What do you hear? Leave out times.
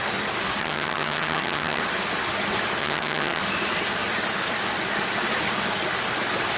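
Spring water spilling from a cave mouth and cascading down rocks into a pool: a small waterfall's steady splashing.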